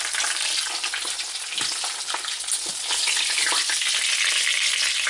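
Milkfish frying in hot oil in a nonstick wok: a steady sizzle full of fine crackles, with a couple of light knocks about one and a half and two and a half seconds in.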